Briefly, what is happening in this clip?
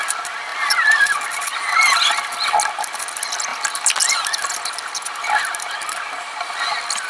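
Fast-forwarded recording of workshop tidying: dense, rapid high-pitched chirps and squeaks with quick clicks and clatter of metal parts, thin and without any low end.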